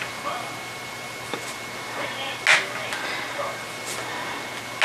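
Three sharp clicks, about two and a half seconds apart, from a diamond painting drill pen tapping resin drills as it places them one at a time.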